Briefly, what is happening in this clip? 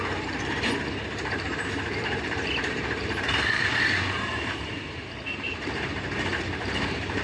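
Tractor diesel engine idling steadily.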